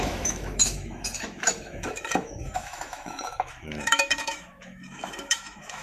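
A string of sharp metallic clinks and clanks, some ringing briefly, from short steel pipes used as engine-moving rollers being handled and knocking against each other and the ground.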